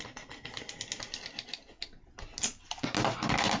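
A glue tape runner rolled along the edge of a paper sheet, giving a fast run of small clicks. Near the end comes a louder rustle and slide of paper sheets being lifted and moved over a cutting mat.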